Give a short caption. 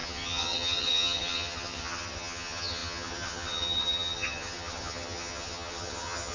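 Outdoor ambience.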